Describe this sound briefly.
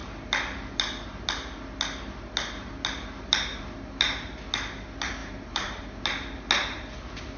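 Golf ball being juggled on the face of a wedge.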